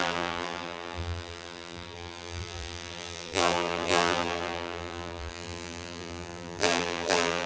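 Heavy metallic bangs in pairs, half a second apart, repeating about every three to four seconds. Each bang rings out in a long echo through the large steel-clad workshop hall.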